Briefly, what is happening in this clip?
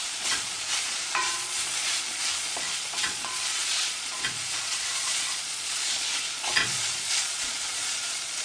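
Sliced onions and spices sizzling steadily in oil in an enamel-lined pot.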